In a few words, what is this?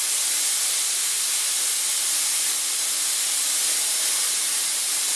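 plasma cutter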